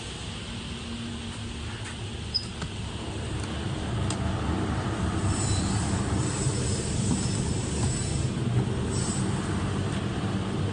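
Steady hum and rush of air from a heat pump wood-drying kiln's fans and compressor, getting louder about three and a half seconds in as the chamber is opened up. A single sharp click comes about two and a half seconds in, and there are brief high squeals in the middle.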